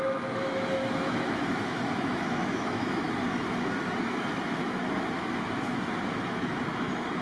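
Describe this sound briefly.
City street traffic noise, a steady rumble of passing vehicles.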